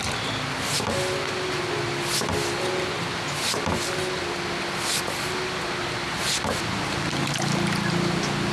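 A knife slicing through peeled breadfruit and striking a wooden chopping board: five sharp knocks, evenly spaced about a second and a half apart, over a steady background hiss.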